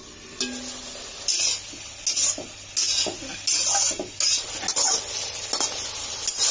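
A cooking spoon stirring and scraping sponge gourd frying in a pan, which sizzles. The strokes come regularly, about one every three-quarters of a second.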